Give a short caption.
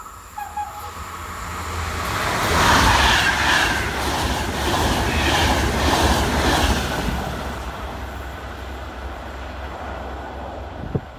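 Trenitalia Intercity passenger train passing at close range.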